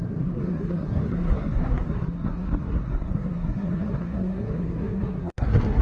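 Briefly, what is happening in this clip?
Motor scooter engine running under way, with wind rushing over the onboard microphone.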